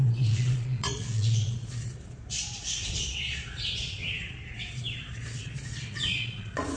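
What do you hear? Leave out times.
A spoon stirring vermicelli as it fries in ghee in a kadhai, scraping and clinking against the pan again and again at an uneven pace.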